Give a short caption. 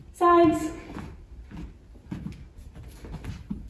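Soft steps and foot brushes of a dancer in ballet shoes on a studio floor, faint and irregular.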